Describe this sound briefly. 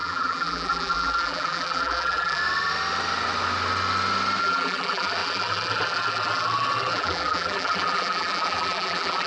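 Yamaha XJ6S's 600 cc inline-four engine pulling away from a slow corner.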